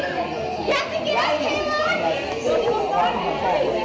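Several people talking at once, adults and young children, with children's high voices rising above the chatter.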